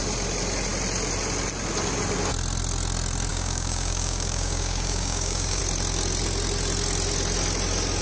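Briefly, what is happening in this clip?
Mahindra Yuvo 575 DI tractor's diesel engine running steadily under PTO load while the tractor-mounted sugarcane trash cutter's rotor chops dry cane trash: a loud, continuous mechanical drone.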